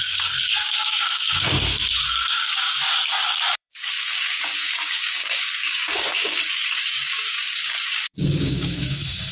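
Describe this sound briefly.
Masala-coated fish pieces sizzling in hot oil on an iron tawa, a steady hiss.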